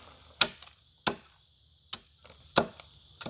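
Machete (parang) blade striking into stony soil, about six sharp chops at irregular intervals. A steady high drone of crickets or other insects runs underneath.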